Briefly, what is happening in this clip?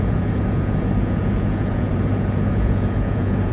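Steady background hiss with a low hum.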